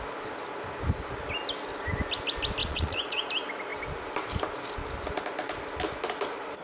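A bird chirps a quick run of short notes in the background. About three and a half seconds in, a cluster of sharp clicks and taps follows as drained basmati rice is tipped from a metal mesh sieve into the pot.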